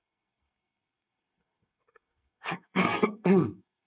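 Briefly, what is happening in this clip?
A man clears his throat.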